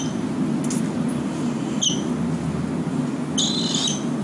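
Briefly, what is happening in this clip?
Lutino cockatiel giving about half a dozen short, soft, high chirps at irregular intervals, over a steady low hum.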